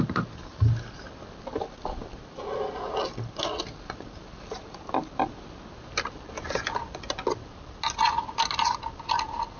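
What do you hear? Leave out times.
Plastic toy kitchen pieces being handled: scattered clicks and quick rattling clatters of plastic on plastic.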